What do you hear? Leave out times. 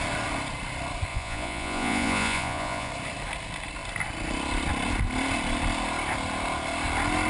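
Off-road dirt bike engine revving up and down as the rider works the throttle along a rough trail.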